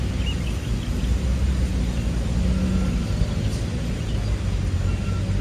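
Steady low outdoor rumble with a few faint, short high chirps, like small birds, above it.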